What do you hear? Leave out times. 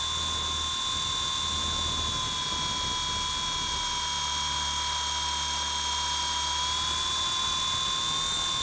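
Electric motor whine and rotor hum of a WLToys V912 RC helicopter, recorded from a camera mounted on it, in steady flight. The high whine wavers slightly in pitch a few times as the throttle changes, over a low rotor hum that swells and fades.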